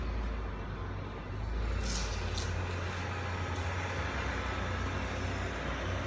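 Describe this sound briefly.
A steady low mechanical rumble, like a vehicle engine running nearby, fills the background.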